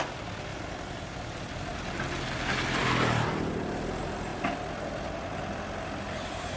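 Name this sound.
excavator engine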